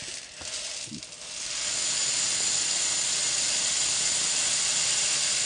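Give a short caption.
Objects being handled and set down on a workbench.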